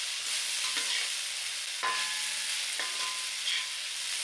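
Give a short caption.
Pork and shredded ginger sizzling in a hot metal wok while a metal spatula stirs and scrapes through it.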